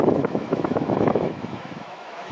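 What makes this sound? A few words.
passing train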